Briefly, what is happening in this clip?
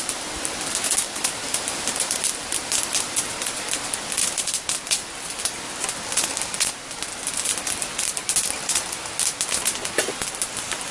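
Chicken wings grilling over glowing charcoal: sizzling with many sharp crackles and pops.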